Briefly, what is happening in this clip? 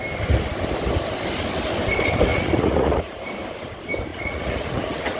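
Wesumat Evolution rollover car wash running its brush cycle: big rotating wash brushes turning against the car with a steady mechanical rumble and swish. Brief high squeaks come several times.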